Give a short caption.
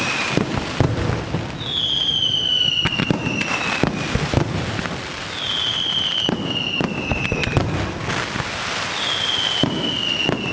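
Fireworks display: a rapid run of bangs and crackles.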